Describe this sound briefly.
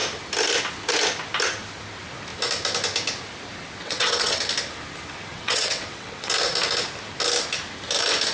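Metal controls of an Odyssey U-010 stereo amplifier being worked by hand, a series of crisp mechanical clicks.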